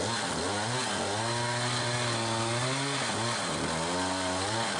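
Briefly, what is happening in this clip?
Echo CS-590 Timberwolf two-stroke chainsaw running.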